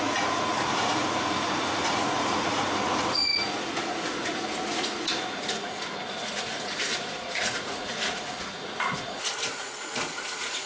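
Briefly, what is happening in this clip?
Electric slow juicers running, a steady motor hum with scattered knocks and crunches as lettuce leaves are pushed down the feed chute.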